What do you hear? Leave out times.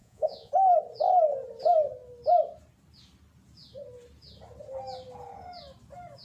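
Spotted dove cooing.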